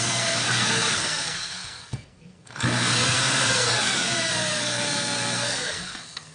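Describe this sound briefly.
Cordless drill pre-drilling a pilot hole into a wooden screen door for a door-closer bracket screw.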